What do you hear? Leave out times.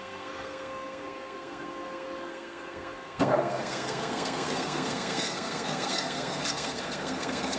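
Kasto PBA 320/460 AV automatic horizontal bandsaw running, a steady machine hum with several fixed tones.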